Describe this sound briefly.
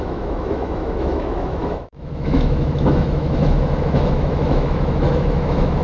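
Onboard running sound of a KiHa 40 diesel railcar: the diesel engine's steady low drone over the rumble of the wheels on the rails.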